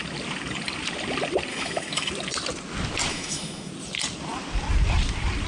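Baitcasting reel being cranked to retrieve a lure, its mechanism whirring faintly, with a few sharp clicks, the loudest about four seconds in. A low rumble rises near the end.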